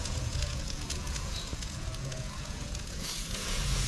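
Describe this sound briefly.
Chicken drumsticks sizzling on a grill over a charcoal coal pot, the hot coals crackling as sauce from a basting brush drips onto them.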